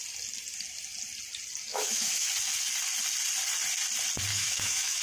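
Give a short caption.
Hot oil with cumin, green chillies and turmeric sizzling quietly.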